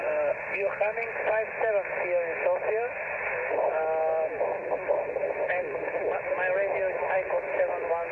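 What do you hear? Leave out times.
A distant station's voice received on 20-metre single sideband through a Yaesu FT-817 transceiver's speaker: narrow, tinny speech cut off above about 3 kHz, mixed with steady static hiss and a faint steady tone.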